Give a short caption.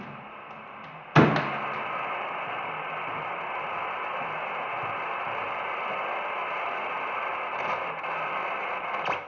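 Soviet R-250 military valve receiver putting out a steady hiss of static while it is tuned, the weak reception of a plain wire antenna.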